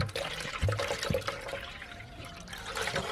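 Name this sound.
pouring water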